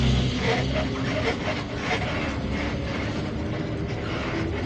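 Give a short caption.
Cabin noise of a moving bus: a steady low engine and road rumble with frequent small rattles.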